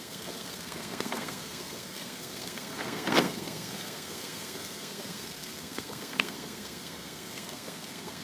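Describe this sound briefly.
Sparrows splashing as they bathe in a shallow water basin, heard as a steady rain-like pattering hiss, with a few sharp clicks.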